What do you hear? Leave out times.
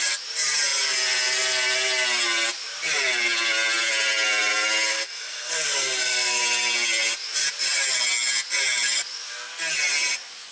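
Angle grinder grinding a block of welded mild steel, in short passes, its motor pitch sagging under load and recovering between passes.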